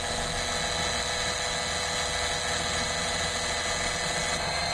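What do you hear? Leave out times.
Small battery-powered electric oil extractor pump running, a steady whine with several tones, drawing engine oil out through the dipstick tube.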